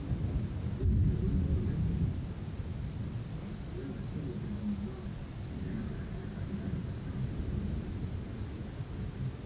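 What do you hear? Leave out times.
Crickets chirping in an even, steady pulse, with a steady high insect trill above them.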